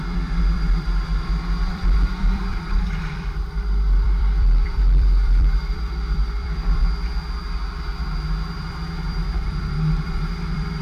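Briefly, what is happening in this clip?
Kawasaki ZX-6R 600 sportbike's inline-four engine running while ridden, its pitch stepping and gliding up and down with throttle and gear changes, under heavy wind rumble on the microphone.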